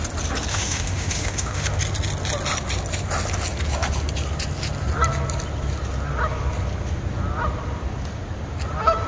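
Geese honking from the lake, a series of short calls about a second apart that grow plainer in the second half, over a steady low rumble.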